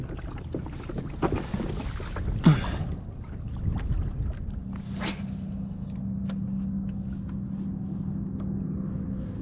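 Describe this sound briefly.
Small fish being reeled in on a spinning reel from a kayak, the fish hooked on a small shrimp lure.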